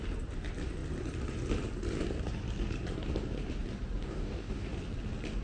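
Outdoor street ambience: a steady low rumble with a motor vehicle running, swelling a little about one and a half to two and a half seconds in.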